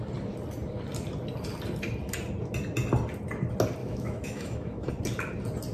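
Forks, knives and spoons clinking and tapping on ceramic plates as several people eat, in irregular short clicks.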